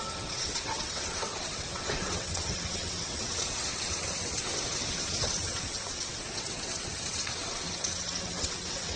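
Sliced carrots sizzling steadily in hot oil in a wok as they are stir-fried, with a few sharp clicks of the stirring utensil against the wok.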